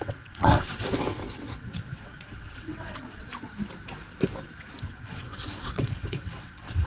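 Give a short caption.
Close-up eating sounds: chewing and wet mouth noises, with scattered small clicks as fingers mix and scoop food on a steel plate.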